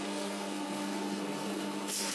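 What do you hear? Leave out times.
Automatic clay-cutting machine on a pug mill running through its cutting cycle: a steady motor hum.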